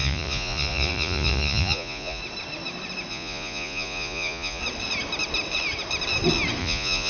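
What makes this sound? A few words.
animal chorus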